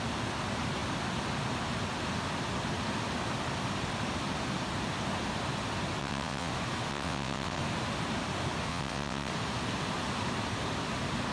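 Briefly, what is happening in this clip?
Mountain river running fast over boulders through white-water rapids: a steady, unbroken rush of water.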